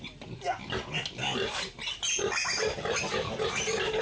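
Piglets squealing, louder and more constant from about halfway in.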